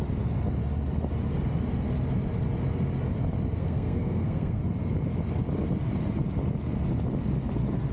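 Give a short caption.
Steady engine drone of a motorbike under way, mixed with wind rushing over the microphone, with no distinct events.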